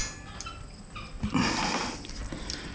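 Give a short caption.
Handling noise from a hand crimping tool and a solar cable connector pin being set into its jaws: a few separate small clicks with brief rustling.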